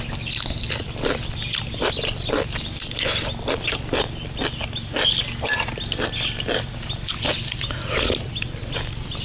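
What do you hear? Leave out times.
Close-up eating sounds: rice noodles slurped in and chewed, with crunching of raw vegetables. Scattered sharp clicks and crackles run throughout.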